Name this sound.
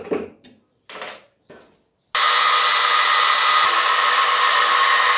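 lathe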